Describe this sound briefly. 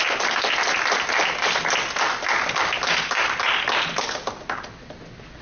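Audience applauding: after a quiet moment and a couple of lone claps.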